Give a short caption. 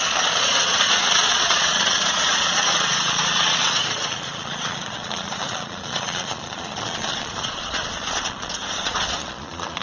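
Small toy RC truck running.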